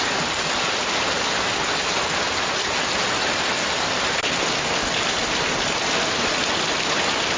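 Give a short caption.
Heavy rain falling steadily on a wet paved driveway and into puddles, an even, unbroken hiss of drops.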